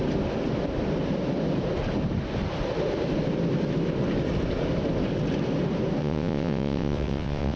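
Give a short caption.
Loud, steady wind noise on the microphone over the rush of sea waves washing among rocks along a reef shoreline.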